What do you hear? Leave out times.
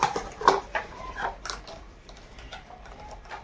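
Hard plastic toy parts clicking and rattling in irregular taps, as a toy pickup truck and a plastic toy wrench are handled together.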